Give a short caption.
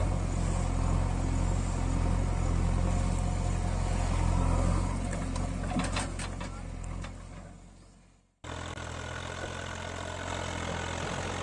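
Tractor engine sound running and idling, laid over the toy footage in pieces.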